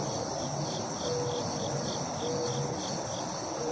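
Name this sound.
cicada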